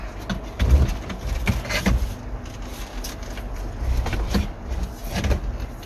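Irregular clicks and knocks of plastic dash trim and wiring being handled, the loudest right at the start and about half a second in, over a low steady background rumble.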